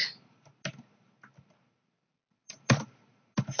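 Computer keyboard keystrokes: a few separate taps spread out, with pauses between them.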